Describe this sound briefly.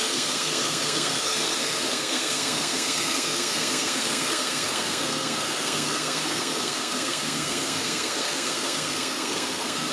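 Chicken, zucchini and mushrooms sizzling on a grill pan over a portable butane gas stove: a steady, even hiss.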